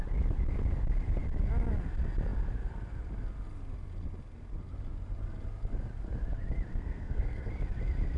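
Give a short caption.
BMW GS boxer-twin motorcycle running at road speed, its engine drone under heavy wind noise.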